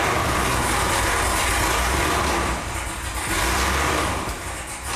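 Car engine running loudly with a low rumble, just after being started.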